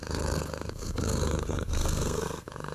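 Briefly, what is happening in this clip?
A domestic cat purring in four long stretches, the last one quieter.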